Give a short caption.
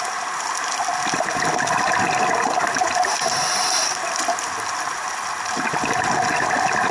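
Scuba diver breathing through a regulator underwater.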